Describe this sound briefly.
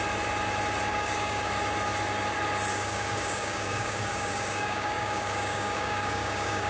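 Belt-driven wood lathe running with a steady mechanical whine while a hand-held tool rubs against the spinning wooden table leg, with a few short bursts of higher hiss.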